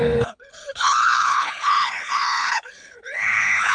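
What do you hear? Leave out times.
A young man screaming.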